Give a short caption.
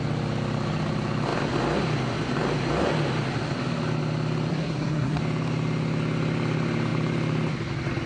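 Honda Shadow VLX 600's 583 cc V-twin idling steadily, just after being started.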